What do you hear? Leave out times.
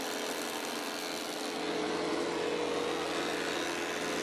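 Belsaw 12-inch planer/molder running and cutting a molding profile in a wood board: a steady machine drone under the hiss of the cutterhead chipping the wood.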